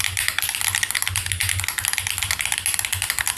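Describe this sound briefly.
Fast, continuous typing on a Wind Studio Sin65 custom mechanical keyboard with Diamond switches: a dense stream of key clacks.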